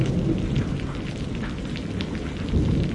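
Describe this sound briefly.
Steady rain with rolling thunder rumbling underneath.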